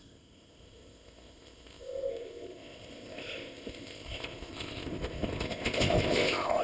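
Mountain bike rolling down a dirt trail, tyre and ride noise building from faint to loud, with a sharp knock about three and a half seconds in. Voices come in near the end as the riders stop.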